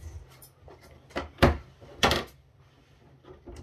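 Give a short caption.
Knocks and clunks of hands handling a plastic precision screwdriver bit case and a metal-cased firewall on a tabletop: four sharp knocks.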